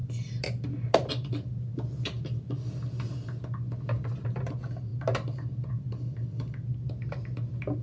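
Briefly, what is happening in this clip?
Scattered small clicks and taps of makeup items and containers being handled.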